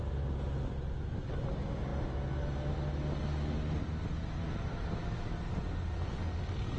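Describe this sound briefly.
Wind rushing over the microphone of a motorcycle-mounted camera, over the steady running of the motorcycle's engine, its pitch rising and falling through the bends.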